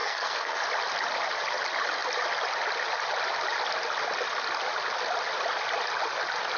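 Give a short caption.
Steady rushing water, like a stream or cascade.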